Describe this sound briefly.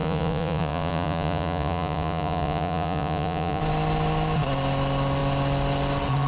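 Yamaha MT-09 Tracer's three-cylinder engine running through an Akrapovič titanium full exhaust under way.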